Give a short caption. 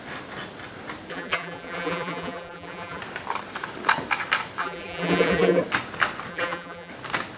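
Irregular light clicks, taps and knocks of small plastic model railway rolling stock being handled on the layout.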